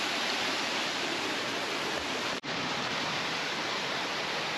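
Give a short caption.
Steady rush of falling water from a mountain waterfall and its stream.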